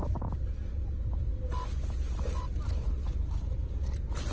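Car engine idling, heard from inside the cabin as a steady low rumble. A few brief knocks and rustles come in the first half-second, and two short faint beeps come around the middle.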